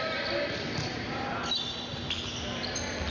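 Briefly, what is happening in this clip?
Indoor volleyball game in a gymnasium: players shouting and calling, the ball struck and bouncing on the hardwood floor.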